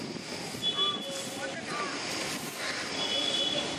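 Outdoor ambience dominated by wind noise on the microphone, with faint distant voices. Short high-pitched tones sound about a second in and again after three seconds.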